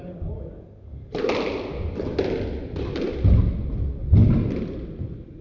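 Squash rally: the ball cracking off rackets and thudding against the court walls, a string of sharp hits about two a second starting under one and a half seconds in, with two heavier thuds near the end.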